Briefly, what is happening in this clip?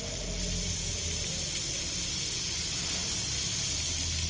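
Steady fizzing of fine gas bubbles rising through an electrolysis rust-removal bath.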